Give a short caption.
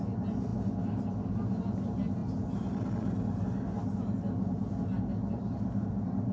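Steady rumble and hum of an ER9-series electric multiple unit running along the line, heard from inside the passenger carriage, unchanging throughout.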